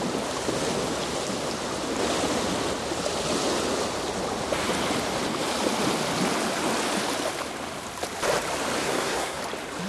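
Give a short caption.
Small Mediterranean waves breaking and washing up the beach.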